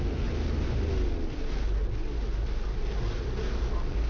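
A vehicle moving along a wet road in heavy rain: a steady low wind rumble on the microphone over an even hiss of rain and tyres on wet tarmac.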